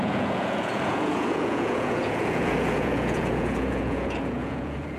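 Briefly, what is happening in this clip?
City street traffic, with a heavy truck's engine running close by as it moves past.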